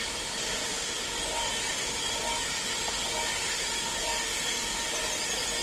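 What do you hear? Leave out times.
ICE high-speed electric train approaching and passing at speed.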